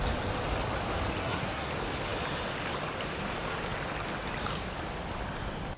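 Shallow, rocky stream running over stones: a steady rushing and splashing that cuts off abruptly near the end.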